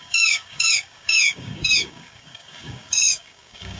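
A bird calling as it takes off: a quick run of five sharp, high notes, each dropping in pitch, over the first two seconds, one more call about three seconds in, and a short clipped note near the end.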